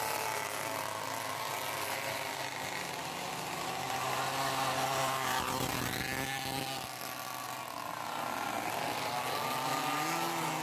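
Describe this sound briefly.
Several small two-stroke pocket bike engines buzzing continuously at high revs. Their pitch rises and falls as the riders open and close the throttle.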